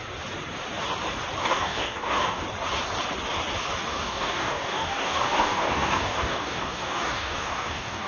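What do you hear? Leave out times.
A splitboard riding over snow.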